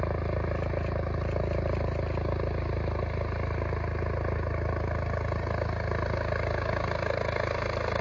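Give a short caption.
Air ambulance helicopter approaching to land: a steady rotor and turbine sound that grows gradually louder as it comes closer.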